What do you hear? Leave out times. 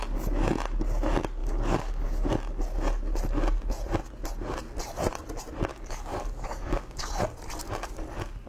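Close-up eating sounds: a person biting into and chewing a frosty white-and-blue layered ice cake, in a dense run of crisp crunches.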